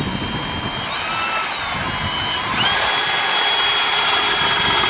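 Cordless drill turning an ice auger as it bores into lake ice: a steady motor whine that wavers up and down in pitch over the first few seconds, then climbs and holds a higher, steady pitch from about three seconds in.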